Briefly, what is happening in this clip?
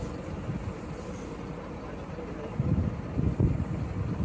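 Vehicle engine idling steadily.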